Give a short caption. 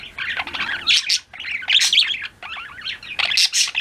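Pet budgies (budgerigars) chattering: a continuous warble with frequent sharp chirps and trills.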